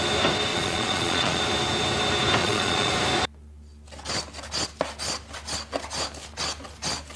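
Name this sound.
woodworking hand tool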